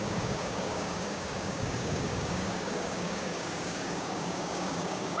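Steady rushing noise with one short bump near the end.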